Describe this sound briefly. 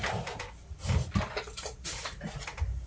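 Hands rummaging among small objects, most likely hunting for a polish magnet: a scatter of short clicks and knocks.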